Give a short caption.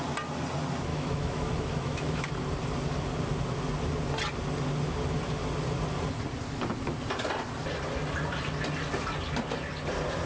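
Busy kitchen with a steady loud hum from the burners under a large steaming pot, while hot soup and sauce are ladled and poured into stainless steel bowls.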